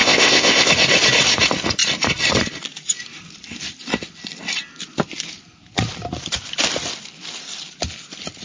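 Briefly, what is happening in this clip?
Hand saw cutting dead branches in quick back-and-forth strokes.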